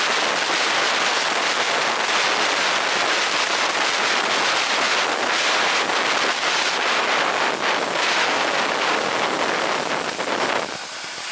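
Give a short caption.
Compressed air hissing out of a scuba cylinder through a burst medium-pressure regulator hose as the tank runs down.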